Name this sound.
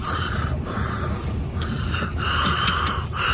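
car chime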